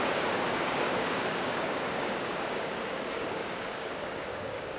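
Rushing water of a shallow, rocky river's rapids, a steady hiss that slowly fades out.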